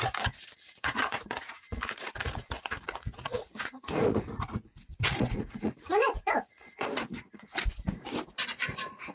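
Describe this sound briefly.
Foil seals being peeled off a plastic yogurt cup and a mayonnaise jar, with plastic crinkling and short clicks and knocks of containers and a spoon.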